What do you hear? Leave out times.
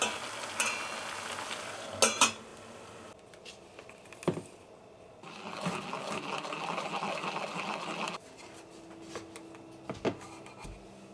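Kitchen work sounds.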